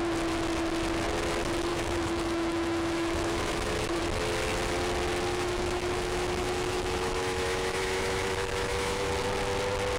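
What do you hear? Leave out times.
Kawasaki ZX-10R inline-four motorcycle engine in a BDN S3 sports racing car running hard, heard from the cockpit over loud wind and road noise.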